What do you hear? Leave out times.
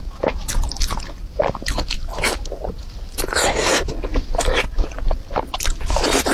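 Close-miked biting and chewing of stuffed large intestine (大肠包脑, intestine wrapped around brain): a continuous run of irregular mouth clicks and smacks, with a few louder bites.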